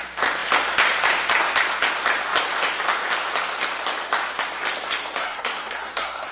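Small audience applauding, many hands clapping at once with a few loud, sharp claps standing out; it starts suddenly and begins to thin out near the end.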